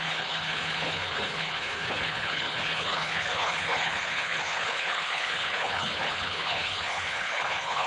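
Onion and green chili paste sizzling steadily in hot oil in a nonstick frying pan as it is stirred with a spatula.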